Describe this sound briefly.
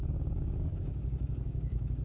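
Yamaha MT-07's parallel-twin engine running steadily at low revs through a loud aftermarket muffler with a wide outlet: a deep rumble.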